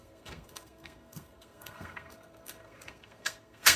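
Steel-frame folding hand truck being unfolded by hand: light clicks and rattles of the frame and its plastic parts, then one sharp, loud click near the end as the handle comes up into position.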